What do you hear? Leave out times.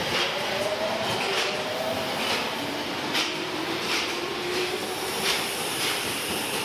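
Tokyo Metro subway train pulling out of the station and picking up speed. Its motors give a rising whine, and its wheels click repeatedly over the rail joints as it leaves.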